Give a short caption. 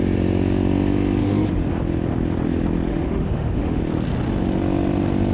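Dirt bike engine heard from on board while riding a trail, its pitch rising and falling with the throttle and gear changes. The note drops briefly several times, when the rider backs off the throttle.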